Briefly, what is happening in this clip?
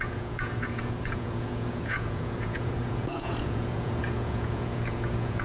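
Metal hand tools clinking against one another and the steel tool chest as they are picked through and handled: scattered sharp clinks.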